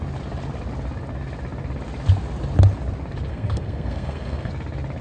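Steady low rumble of a boat engine, with a sharp knock about halfway through and a couple of fainter knocks around it.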